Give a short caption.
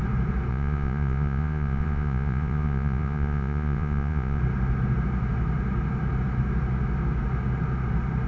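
Sling 2's Rotax 912 four-cylinder engine and propeller running steadily in flight, heard from inside the cockpit as a constant drone.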